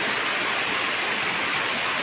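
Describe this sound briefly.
Mountain stream rushing over rocks and down a small waterfall: a steady, unbroken rush of water.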